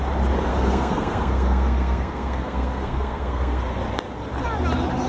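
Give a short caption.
Steady low rumbling outdoor background noise.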